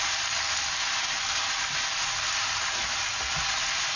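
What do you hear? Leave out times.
Chopped chicken, onion and garlic sizzling in oil in a non-stick frying pan.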